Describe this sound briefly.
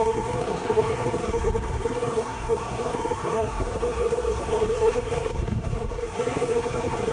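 DJI Mavic Mini's propellers whining steadily in flight close by, the pitch shifting slightly now and then as the throttle changes.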